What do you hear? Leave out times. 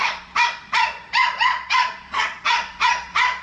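Labradoodle puppy crying: a short whine.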